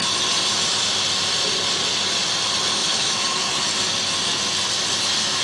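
Angle grinder grinding against the metal side panel of a tram car body, running steadily under load with a high-pitched grinding hiss.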